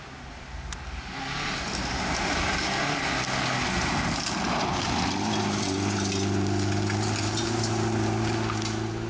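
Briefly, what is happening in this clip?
Rally car engines at full throttle on a gravel stage, the pitch falling and rising through gear changes as a car approaches and passes.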